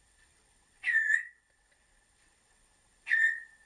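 Timneh African grey parrot giving a whistled call twice, each a quick downward slide that settles into a short held note; the second is held a little longer.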